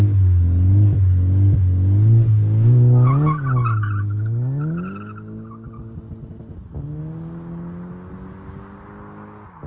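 Car engine revving under hard acceleration: its pitch climbs, dips sharply about three and a half seconds in, then climbs again and holds, with a brief squeal around the dip. It gets quieter after about five seconds.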